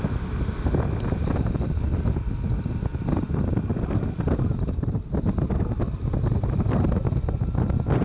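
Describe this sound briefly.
Heavy wind noise on the microphone over a BMW R1150RT's 1130 cc boxer twin running at road speed, with tyres hissing through standing water on a rain-soaked road.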